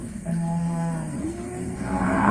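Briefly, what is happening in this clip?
Cattle in a herd mooing, several calls overlapping one another.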